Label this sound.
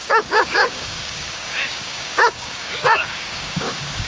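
dog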